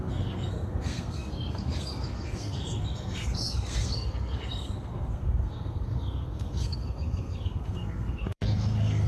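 Small birds chirping and singing in a scattered series of short calls over a low, even background rumble. Near the end the bird sound cuts off abruptly and a steady low hum follows.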